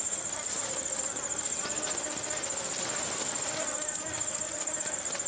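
Insects chirping in a high, rapid pulsed trill, repeated in short bursts about twice a second, over a faint steady hum.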